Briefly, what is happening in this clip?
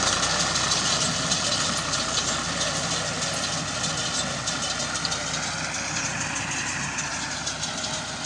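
Tractor engine running steadily as it pulls a round baler across a field, fading gradually as it moves away.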